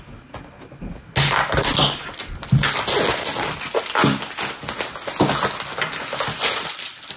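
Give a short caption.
Clear plastic shrink wrap being torn and peeled off a small cardboard product box, crinkling in a series of short, sharp bursts.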